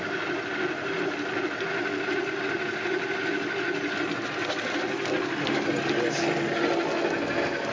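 1960s Craftsman horizontal metal-cutting bandsaw running steadily under power, its single-phase capacitor-start electric motor driving the blade through a belt: an even mechanical hum.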